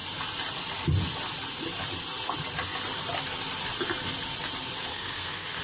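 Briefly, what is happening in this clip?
Tap water running steadily into a sink full of whetstones.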